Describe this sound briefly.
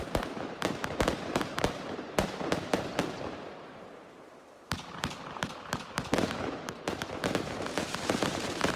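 Pyrania 144-shot consumer firework battery firing: a rapid, continuous run of launch pops and aerial bursts.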